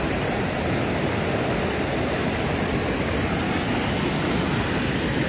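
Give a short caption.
Steady rushing noise, even throughout, with no separate knocks or calls.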